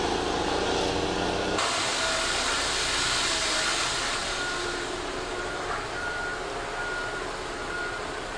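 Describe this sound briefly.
Sennebogen 875 E material handler working scrap: its engine and hydraulics run as the grapple closes in the pile.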